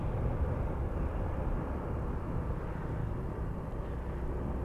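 Honda Supra X125 FI motorcycle being ridden, its single-cylinder engine running steadily under a low, even rumble of road noise.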